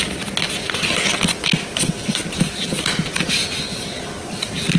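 A small sheet of paper being folded and creased by hand on a glass tabletop: faint, irregular crinkles and taps, with a couple of louder taps near the end.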